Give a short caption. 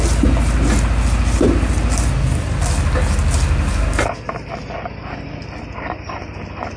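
Whole spices and turmeric being ground by hand on a flat stone slab (sil-batta): a stone roller scrapes and rubs back and forth over the slab in repeated strokes, with a few small knocks.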